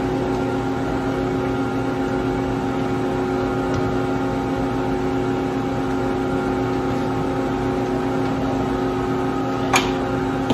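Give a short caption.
Steady electrical hum of an idle vertical machining center, several even tones held at a constant level.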